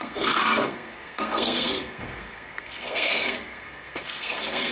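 A metal spoon stirring thick, foaming strawberry jam in a metal kazan pot, scraping along the pot. There are four swishing strokes about a second apart, the last one weaker.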